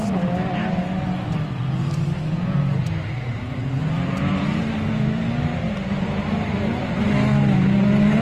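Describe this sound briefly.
Autocross race car engines revving hard, the pitch climbing and dropping again and again as the cars race round the track.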